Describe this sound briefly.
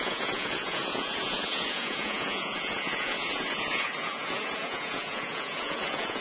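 Vertical band saw cutting old pine planks: a steady, noisy rush of the blade running through the timber, with the saw running continuously.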